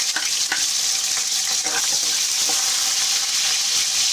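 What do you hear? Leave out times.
Sliced onion and garlic, later joined by tomato wedges, sizzling in oil in a wok, the sauté base of pinakbet.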